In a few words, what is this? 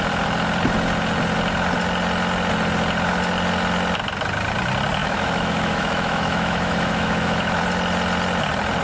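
motor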